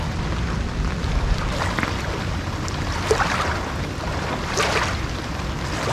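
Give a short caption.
Small waves lapping against shoreline rocks over a steady hiss of rain.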